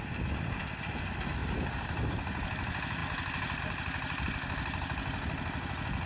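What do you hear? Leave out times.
Forte 240 mini tractor's engine running steadily while it pulls its rear rotary tiller through the garden soil.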